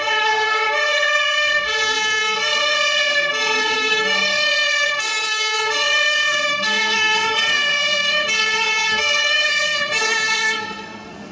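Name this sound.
fire engine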